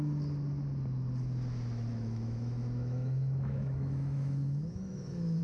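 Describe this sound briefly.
Sea-Doo RXP-X 300 personal watercraft's supercharged Rotax 1630 ACE three-cylinder engine running at speed.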